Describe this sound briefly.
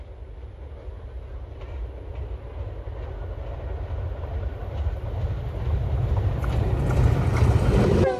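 Passenger train hauled by a GEU-20 diesel-electric locomotive approaching and passing close by.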